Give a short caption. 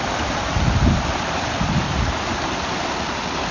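River water rushing steadily over a low concrete weir, white water pouring down the spillway.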